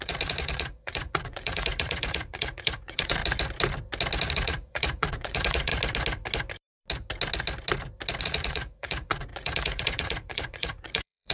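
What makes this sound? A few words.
typewriter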